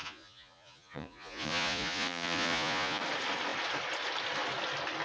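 Water poured from a plastic bucket into a plastic basin: a steady splashing gush that starts about a second in and lasts about four seconds.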